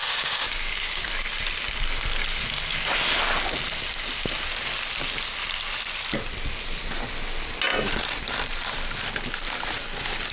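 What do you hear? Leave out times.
Steaks sizzling on a grill over an open fire, a steady hiss with scattered pops and crackles.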